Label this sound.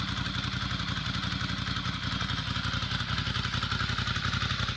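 motorcycle exhaust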